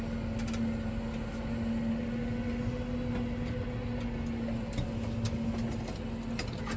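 Tractor engine running steadily, heard from inside the cab while the tractor reverses with a seed drill, with a few faint clicks.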